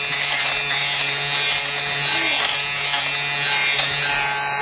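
Electric lint remover (fabric shaver) running steadily, its small motor humming as it is pushed over cloth to shave off pills and fuzz.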